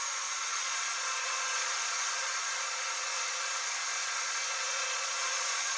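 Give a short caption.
Table-mounted router spinning up and running at speed with a steady high whine while it routes a shallow groove in an MDF board.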